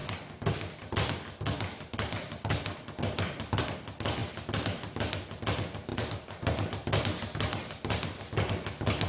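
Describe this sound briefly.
Speed bag being punched continuously, the bag slapping back and forth off its rebound platform in a rapid, even rhythm of impacts.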